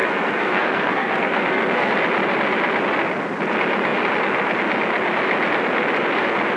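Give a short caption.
A large crowd cheering and clapping.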